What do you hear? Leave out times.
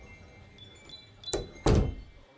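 Shop door opening with a small bell jingling on it.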